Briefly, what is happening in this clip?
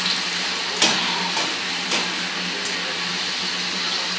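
Chips for nachos deep-frying in hot grease: a steady sizzle with a few sharp pops.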